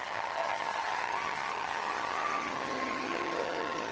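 Large audience cheering and applauding steadily, a dense mix of clapping and many voices calling out together.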